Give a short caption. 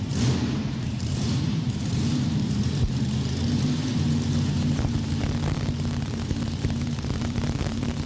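Mini rod pulling tractor's engine running steadily at idle after being refired.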